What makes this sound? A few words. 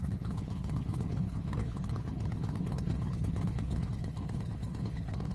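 motorcycle engine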